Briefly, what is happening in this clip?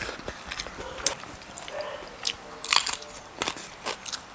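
A person eating close to the microphone: biting and chewing raw vegetables and rice, with many short, sharp crunches and clicks scattered throughout.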